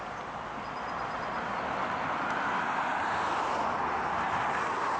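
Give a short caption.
Road traffic on the bridge roadway: cars passing one after another.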